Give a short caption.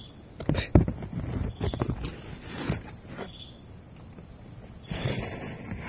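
Steady, high-pitched chorus of night insects such as crickets and katydids.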